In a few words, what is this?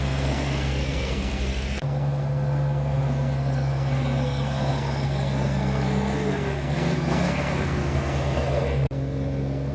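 truck engine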